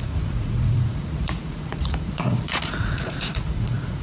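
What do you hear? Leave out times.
Small plastic LEGO minifigure parts clicking and tapping as they are handled and pressed together, a scattering of faint clicks over a low steady hum.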